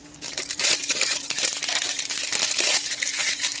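Plastic cracker wrapper crinkling as it is handled, a dense crackle lasting about three seconds.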